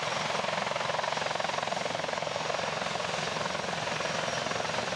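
Eurocopter X3 hybrid helicopter running on the ground at high power, its main rotor and two wing-mounted propellers spinning: a loud, steady rotor and propeller noise with a fast, fine pulsing.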